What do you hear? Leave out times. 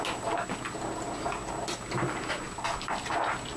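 Border collie chewing a treat.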